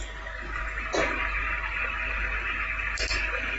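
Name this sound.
computer clicks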